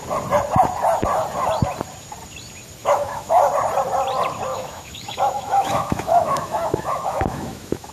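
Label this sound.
dog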